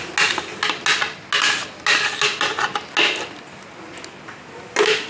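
A utensil knocking and scraping against a blender jug, about two sharp knocks a second, to clear out the last of the cake batter. After a short pause there are a few more knocks near the end.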